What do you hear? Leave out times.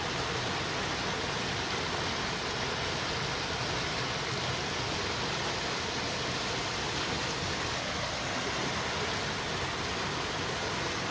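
A steady, even rushing hiss with no distinct sounds in it.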